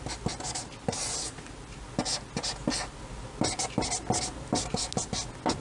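Chalk writing on a chalkboard: a string of short sharp taps and brief scratches as characters are written and circled.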